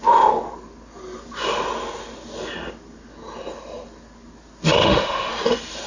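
A man breathing hard with exertion while pressing dumbbells overhead: a forced breath with each rep, about five in all, the loudest near the end.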